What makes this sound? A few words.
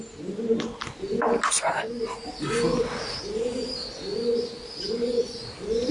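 pigeon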